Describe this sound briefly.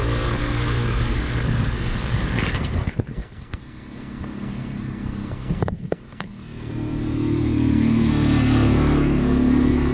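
Wind buffeting an action camera's microphone on a moving road bike.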